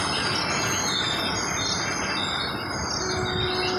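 Birds chirping over a faint low rumble from the departing freight train as it draws away.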